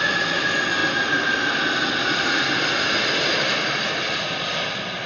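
Boeing 747 jet engines as the airliner passes low overhead on final approach to land: a steady rush of jet noise with high whining tones, fading gradually toward the end.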